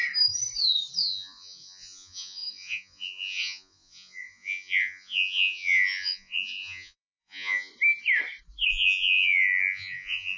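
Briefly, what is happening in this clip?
Green-winged saltator (trinca-ferro) singing: several short phrases of clear whistled notes, many sliding downward, with short pauses between phrases.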